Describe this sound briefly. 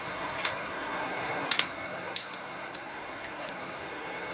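A muzzle-loading rifle being handled and reloaded between shots: a few light clicks.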